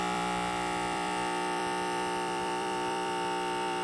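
Water jet gun switched on, its small electric pump giving a steady buzzing hum as it shoots a fine stream of water at 55 psi onto a quartz crystal. The hum starts abruptly and holds an even pitch.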